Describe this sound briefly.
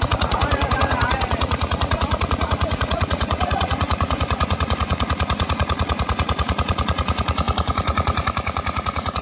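Single-cylinder Petter-type diesel engine driving a tube-well water pump, running steadily with fast, even, loud exhaust beats.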